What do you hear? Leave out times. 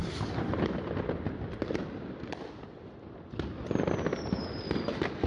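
Consumer fireworks going off continuously.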